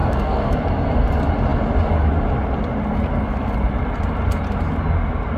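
Steady road-traffic noise from cars, vans and a bus passing on a multi-lane road: a continuous low rumble of engines and tyres.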